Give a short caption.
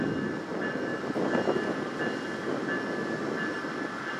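Amtrak Southwest Chief passenger train, led by GE Genesis diesel locomotives, approaching at slow speed and growing louder.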